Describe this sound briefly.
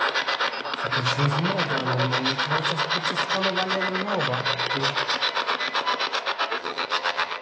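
Spirit box (S-Box) radio sweeping rapidly through stations: a loud, continuous hiss of static chopped into a fast stutter.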